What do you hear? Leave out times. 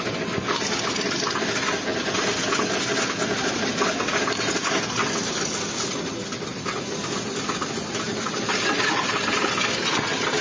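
Coins clattering and clinking without a break as they are fed from the tray into a coin-counting kiosk and run through its sorter, over the steady hum of the machine.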